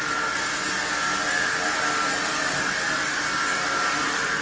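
Helimax Novus CP micro electric RC helicopter in flight: steady whine of its motor and spinning rotor blades, its pitch dropping a little near the end.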